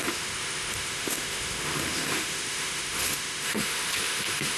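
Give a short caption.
Hands and sneakers tapping and scuffing on concrete as a person crawls on all fours.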